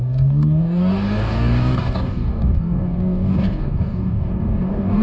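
Turbocharged car's engine heard from inside the cabin, accelerating with a rising note over the first two seconds, then holding a steady pitch.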